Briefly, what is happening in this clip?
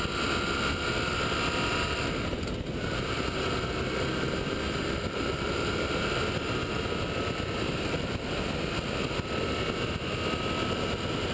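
Motorcycle engine running under way, recorded from an onboard camera, under a dense steady rush of wind and road noise.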